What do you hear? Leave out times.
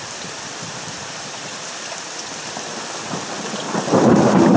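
Thunderstorm: steady rain hissing down.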